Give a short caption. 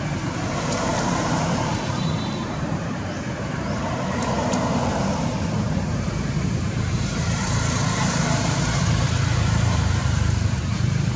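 Road traffic: a steady low rumble, with vehicles passing by and their tyre hiss swelling and fading several times.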